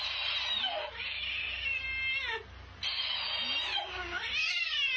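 A cat yowling in several drawn-out calls that slide up and down in pitch, over a steady low hum.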